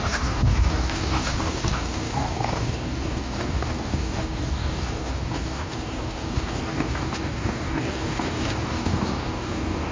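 Two young dogs playing over a ball: panting, with faint knocks and scrapes of teeth and paws on the ball and one louder thump about half a second in.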